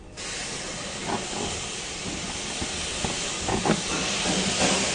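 A steady hiss starts abruptly about a third of a second in, with a few short clicks and knocks of plastic door trim being pried at with a screwdriver.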